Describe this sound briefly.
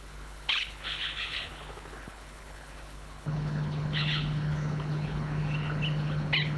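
Crows cawing faintly in short repeated calls.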